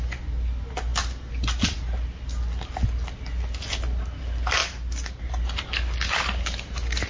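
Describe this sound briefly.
Plastic shrink wrap crinkling and a cardboard trading-card theme deck box being handled and opened.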